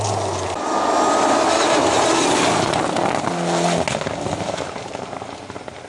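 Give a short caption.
Rally car engines revving hard on a gravel stage, several cars in turn.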